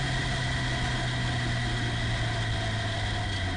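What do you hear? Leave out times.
Formula Ford race car's engine running hard on track, heard from the cockpit.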